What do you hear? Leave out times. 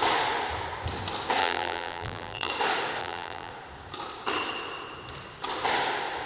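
Squash rally.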